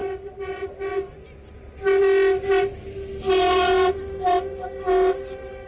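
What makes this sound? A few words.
air horn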